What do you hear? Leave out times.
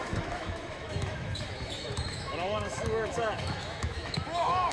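A basketball bouncing on a hardwood gym floor during play, amid continuous voices in the hall.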